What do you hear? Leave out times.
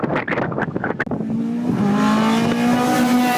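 Ford Escort Mk2 rally car's engine at high revs as it approaches and passes at speed.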